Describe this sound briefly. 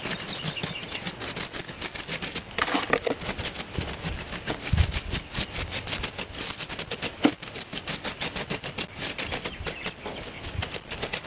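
A hand pressing and working a damp, crumbly ganister mix (a clay and silica rock mix) onto a furnace pedestal, making a rapid, uneven run of small clicks.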